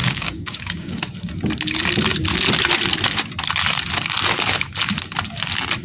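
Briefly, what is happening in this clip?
Aluminium foil crinkling and crackling as hands fold and press it tight around a fish parcel, in irregular crackles with a few brief pauses.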